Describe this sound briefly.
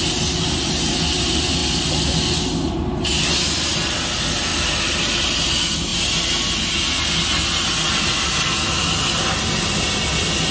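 CNC plasma cutter cutting steel plate.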